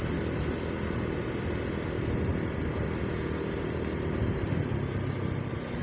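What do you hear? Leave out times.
Motorcycle engine running steadily while riding, heard from the bike itself with road and wind noise.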